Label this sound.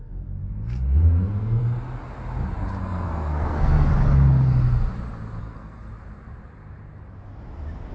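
car engine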